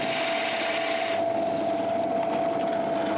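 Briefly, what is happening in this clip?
Drill press running steadily with a 35 mm Forstner bit boring a hole through a wooden template board, with one steady motor whine throughout.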